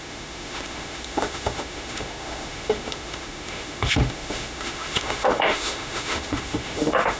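Soft taps and rustles of oracle cards being handled on a cloth-covered table as a card is picked up and put away, with one sharper knock about three and a half seconds in.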